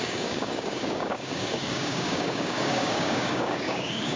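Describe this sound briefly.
Four gas-turbine engines of a turbine pulling tractor whining over a steady rush.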